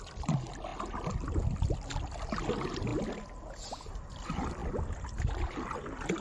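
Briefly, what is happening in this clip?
Wooden country boat being paddled: paddle strokes splashing and water gurgling along the hull.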